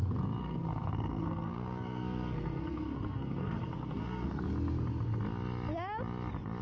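Small dirt bike engine running, its pitch shifting up and down, with a quick sharp rev about six seconds in.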